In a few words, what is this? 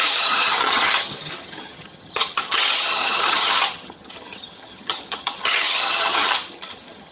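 impact wrench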